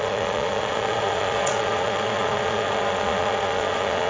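Eurolite NH-10 hazer buzzing loudly and steadily, with its cooling fan running: the fluid pump is running dry before it has drawn up the haze fluid, as the owner thinks. A faint click comes about one and a half seconds in.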